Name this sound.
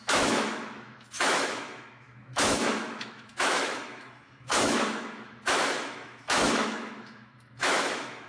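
pistol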